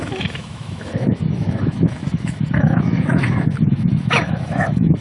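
Seven-week-old English bulldog puppies vocalising as they play, with a rough low rumble through most of the stretch and a few short higher-pitched sounds around two and a half and four and a half seconds in.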